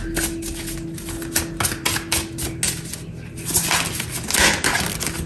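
A tarot deck being shuffled by hand: a quick run of card clicks and flicks, with one sharp, louder snap a little past the middle.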